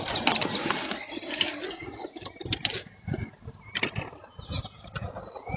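Rustling and clicks of close handling at the start, then a small songbird's fast high trill about one and a half seconds in, followed by scattered faint chirps and clicks.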